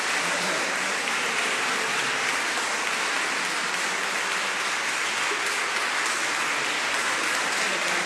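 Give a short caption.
An audience applauding steadily and at length, a round of thanks for the speaker.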